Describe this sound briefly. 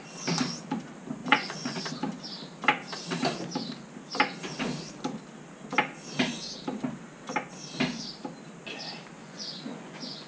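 Irregular metallic clinks and knocks of hand tools working at a car wheel as the car is jacked up and a cross wheel brace is set on the wheel nuts.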